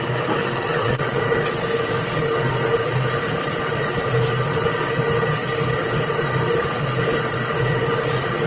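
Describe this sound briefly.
Commercial dough mixer running steadily as it kneads a large batch of dough in its metal trough: an even motor hum with a few steady tones over a noisy mechanical bed.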